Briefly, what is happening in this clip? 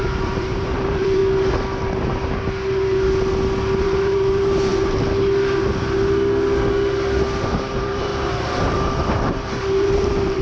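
Mercury outboard motor running steadily at speed, a constant high-pitched drone, over the rush of the hull through choppy water and wind on the microphone.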